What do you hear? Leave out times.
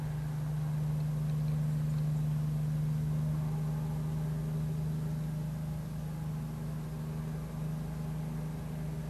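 A vehicle engine idling.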